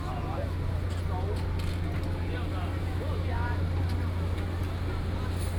Walking in the night market, traffic sound, vendors peddling, Binaural recordings, Sony PCM D100+ Soundman OKM II
6 October 2017, 18:46